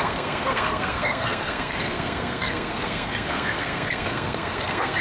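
Birds calling faintly: scattered short chirps and whistles, with a sharp click about five seconds in.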